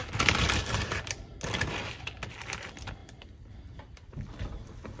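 Dry instant ramen and its plastic packet being handled over a pot of boiling water: dense, crisp crackling for nearly two seconds that breaks off sharply, then fainter scattered clicks and ticks.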